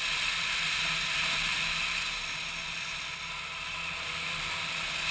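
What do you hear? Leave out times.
Motorcycle engine running while riding, with wind rushing over the camera.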